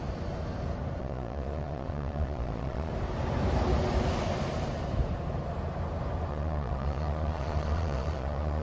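Steady low engine drone and road noise inside a bus cruising on a highway, swelling a little about three and a half seconds in.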